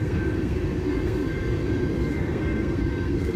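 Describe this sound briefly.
BNSF coal train's gondola cars rolling past on the rails: a steady, even rumble of wheels on track, with a faint steady high tone above it.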